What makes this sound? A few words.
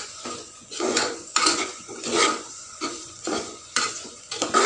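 stirring spoon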